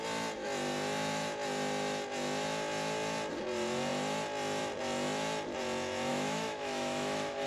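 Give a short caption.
Ford Shelby GT500 Mustang's supercharged V8 held at high revs through a smoky burnout on wet pavement, the rear tyres spinning. The engine pitch keeps dipping and climbing again.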